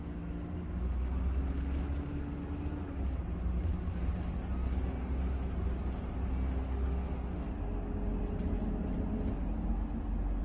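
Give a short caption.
Dennis Dart single-deck bus's diesel engine heard from inside the saloon, its note rising and falling again and again as the bus accelerates and changes gear.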